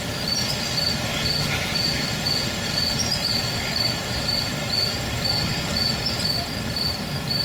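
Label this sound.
cricket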